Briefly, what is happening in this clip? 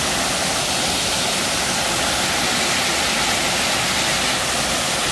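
Waterfall pouring down a granite rock face into a deep plunge pool: a steady rushing hiss of falling water with little low rumble.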